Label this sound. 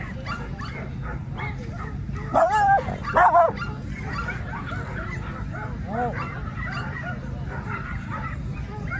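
dog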